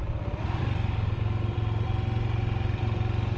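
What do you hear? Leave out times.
Motorcycle engine running at a steady, low hum while the bike rolls slowly down a narrow lane, heard from a camera mounted on the bike.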